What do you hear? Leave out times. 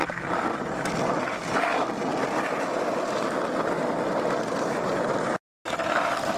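Skateboard wheels rolling on asphalt with a steady rumble, broken by knocks and clacks of the board.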